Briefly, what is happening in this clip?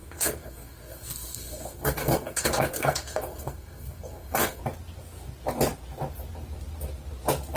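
Irregular sharp clicks and knocks.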